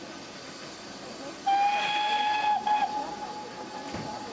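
Steam locomotive whistle: one loud, steady blast starting about one and a half seconds in and lasting a little over a second, then trailing on more quietly at the same pitch, over the steady hiss of the working locomotive.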